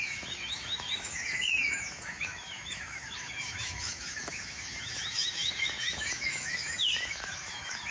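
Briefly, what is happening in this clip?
Several birds calling together at dawn: overlapping chirps, quick trills and short downward-sweeping calls.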